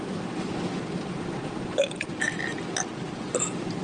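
A boy lets out a short, loud burp about two seconds in, followed by a few smaller, sharp sounds. It is heard over the steady low rumble of a moving car's cabin.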